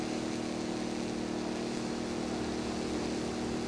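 Remote-controlled rescue buoy's motor running steadily at speed as it tows a person through the sea: a low, even hum over a rushing noise.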